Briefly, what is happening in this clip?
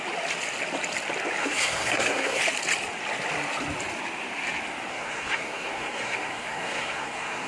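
Steady rush of a flowing river.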